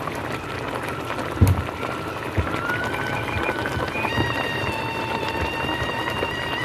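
A pot of curry bubbling at a simmer. There is a thump about a second in, and a steady high tone that becomes fuller from about three and a half seconds in.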